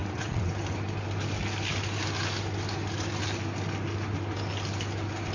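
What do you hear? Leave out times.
Aluminium foil crinkling and crackling irregularly as hands fold and press it around a soft rolled dough, over a steady low hum.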